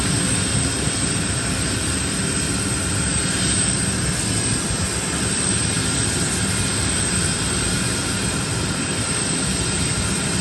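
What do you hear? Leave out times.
Steady jet turbine noise from aircraft running on the apron: a continuous rush with a high, even whine that does not change.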